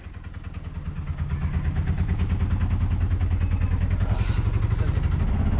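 Auto-rickshaw's small engine running with a rapid, even pulse, heard from inside the passenger cabin, getting louder over the first two seconds and then holding steady.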